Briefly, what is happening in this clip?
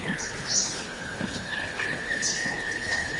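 Forest ambience: many short, falling bird chirps over a steady high drone.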